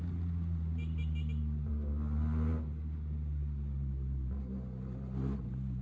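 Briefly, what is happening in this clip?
Motorcycle engine running through a loud raw, unsilenced exhaust while riding at low speed, the revs rising and falling with throttle and gear changes, with a few short sharp cracks now and then.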